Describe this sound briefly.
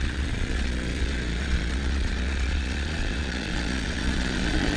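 The 150 cc Apollo pit bike's engine heard from on board, revving up through the gears in several rising runs, over a steady low wind rumble on the camera.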